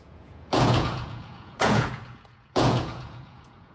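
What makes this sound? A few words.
pistol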